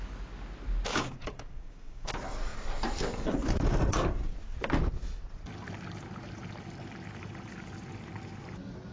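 Canvas and fabric rustling and swishing in loud irregular bursts as a rooftop tent is folded shut and its cover pulled over. About five and a half seconds in this gives way to a quieter, steady hum: an outboard motor idling.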